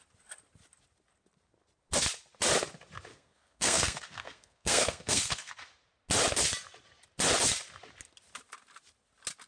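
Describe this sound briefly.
Gunshots fired singly in two quick series in a shooting duel.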